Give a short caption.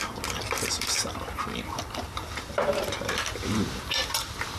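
Metal forks and knives clinking and scraping against ceramic dinner plates as steak and sides are cut and eaten.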